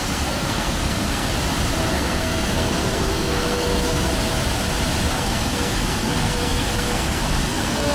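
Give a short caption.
Waterfall cascading down a narrow rock gorge.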